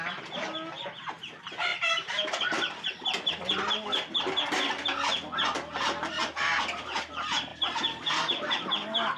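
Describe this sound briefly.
Chickens clucking amid a mixed flock of chickens, ducks and geese feeding together at a rice basin, with a few louder squawks.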